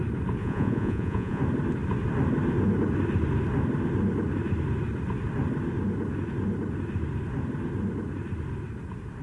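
Aircraft engine noise: a steady low rumble with a faint whine above it, fading down over the last few seconds.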